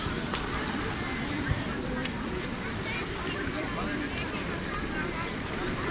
Strzeszyn, Strzeszynskie lake - lawn near pier
plenty of people resting on a lawn at the lake shore, swimming, playing badminton, riding bikes. mellow atmosphere on a sunny Sunday afternoon. (sony d50)